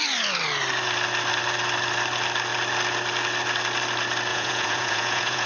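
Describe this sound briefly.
Overhead drive motor spinning a drilling-frame cutter as it cuts a slot into the side of a wooden tube: a steady machine whine with many tones. The first part plays sped up, so the whine is pitched high.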